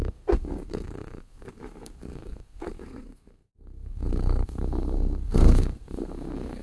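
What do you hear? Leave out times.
Domestic cat purring steadily, the purr swelling and fading with each breath.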